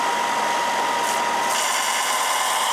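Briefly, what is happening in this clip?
Belt sander running with a high-carbon steel knife blade pressed against its abrasive belt, giving a steady grinding hiss over a thin motor whine. The texture of the grinding shifts a few times between passes, with two short dips in loudness.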